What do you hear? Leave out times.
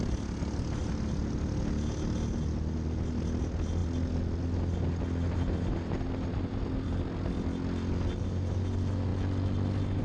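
Briggs & Stratton LO206 four-stroke single-cylinder kart engine running at racing speed on board a kart.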